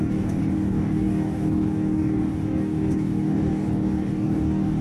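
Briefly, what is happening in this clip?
Rolls-Royce Trent 1000 turbofan engine of a Boeing 787-9 heard from inside the cabin during climb-out.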